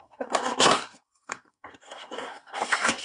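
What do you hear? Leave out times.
Packaging of a trading-card blaster box being handled and torn open.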